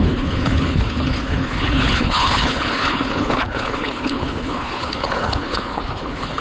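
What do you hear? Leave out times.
Wind buffeting an action camera's microphone over the low rumble of mountain bike tyres rolling on a dirt trail, with scattered clicks and rattles from the bike.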